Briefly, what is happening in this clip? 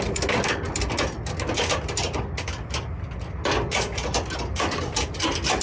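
Ratchet tie-down straps being hooked to the wheels and cranked tight on an aluminium car trailer: clanks of metal hooks.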